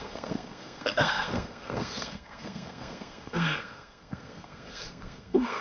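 A man's short, scattered breaths and grunts in three brief bursts, then an 'oeh' near the end, reacting to a plastic bottle filled with hot water that is burning him.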